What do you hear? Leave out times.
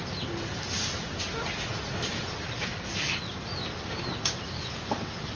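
Chickens clucking, with many short, falling high calls scattered throughout over a steady low hum.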